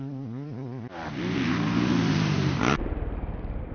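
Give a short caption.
Suzuki two-stroke motocross bike engine revving up and down as the rider works the throttle, the pitch wavering and fading as it pulls away.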